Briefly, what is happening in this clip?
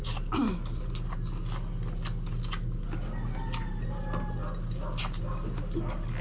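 Close-up eating sounds of grilled chicken and rice eaten by hand: chewing and lip smacking with many small wet clicks, over a steady low hum.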